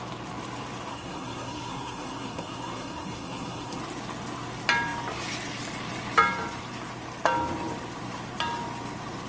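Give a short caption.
Soy sauce, fish and sliced onion simmering in a frying pan.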